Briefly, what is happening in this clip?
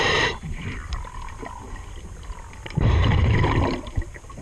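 A diver breathing through a regulator underwater.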